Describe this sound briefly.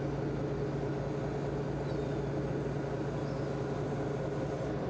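A fishing vessel's diesel engines running with a loud, steady drone and a low hum that fades in and out.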